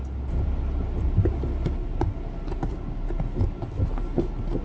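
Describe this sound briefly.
Scattered light clicks and taps of poodles' claws and paws moving over the floor and sofa.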